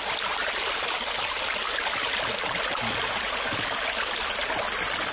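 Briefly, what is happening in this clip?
Water running steadily down a narrow ditch, churning over a small snag in the channel.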